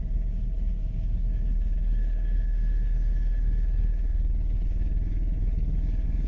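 Helicopter cabin noise in flight: the loud, steady low rumble of the rotor and engine with a thin, steady whine above it, heard from inside the cabin.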